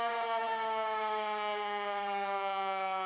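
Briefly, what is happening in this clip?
American Signal T-121 outdoor warning siren sounding a steady tone during a test.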